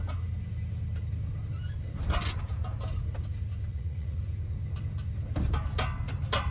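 1959 Chevrolet Biscayne's engine pulling the car slowly in a low gear, heard from inside the cabin as a steady low rumble. A couple of brief louder noises come about two and a half and six seconds in.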